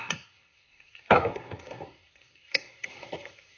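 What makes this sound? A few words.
water tap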